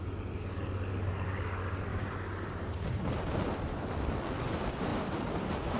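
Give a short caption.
Engine and road noise of a moving vehicle on a highway.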